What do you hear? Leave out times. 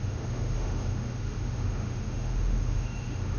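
A steady low mechanical hum, like a room fan or air conditioner running.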